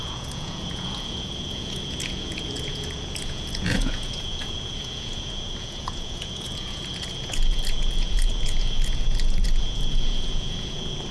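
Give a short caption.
Raccoon chewing and snuffling close to the microphone, with soft clicks, over a steady high chirring of crickets.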